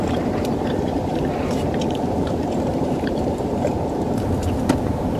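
Steady low hum of a running car, heard inside the cabin, with scattered light clicks.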